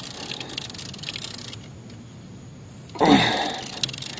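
A person breathing out hard while straining against a heavily bent fishing rod, one loud breath a little past the middle that fades over about a second. Before it comes a faint ticking hiss.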